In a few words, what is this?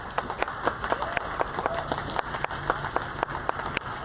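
clapping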